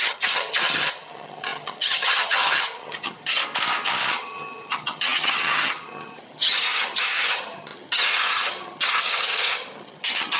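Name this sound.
impact driver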